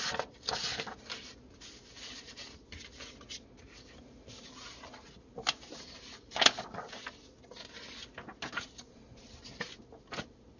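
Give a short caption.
Paper sales brochures being leafed through and slid over one another by hand: irregular rustling with sharp page flicks.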